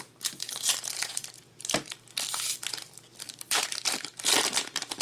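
Shiny foil wrapper of a baseball card pack being opened and crumpled by hand: irregular crinkling, with the loudest crackles about three and a half seconds in.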